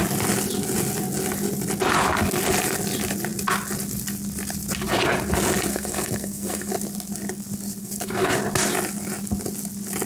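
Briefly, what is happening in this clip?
Crumbled gym chalk being squeezed and crushed in bare hands, giving irregular crunches and soft crumbling as the powder sifts down, with a few louder crunches scattered through.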